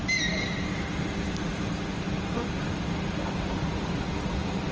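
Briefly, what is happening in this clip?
ED2T electric multiple unit approaching through a station.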